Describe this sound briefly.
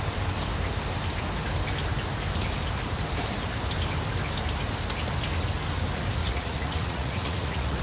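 Steady rain falling on leaves: an even hiss with many separate drop ticks scattered through it.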